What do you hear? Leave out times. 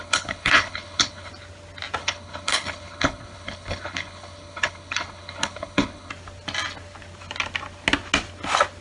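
Small white LEGO bricks clicking as they are pressed onto studs and handled on a table. The clicks are sharp and irregular.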